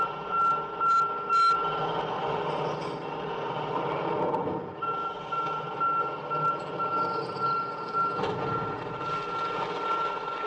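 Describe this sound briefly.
A heavy wheel loader's diesel engine working hard as it pushes a granite block off a quarry bench.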